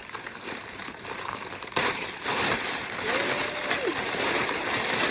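Clear plastic bag crinkling as hands pull it open to free a hat, getting louder about two seconds in.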